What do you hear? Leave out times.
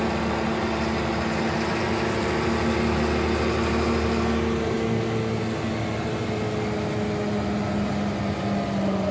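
Ikarus 412 city bus heard from inside: the diesel engine and driveline run steadily with a whine.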